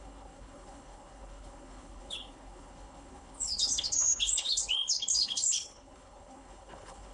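Young African citril singing: one short down-slurred call note, then a quick jumble of high, varied notes lasting about two seconds.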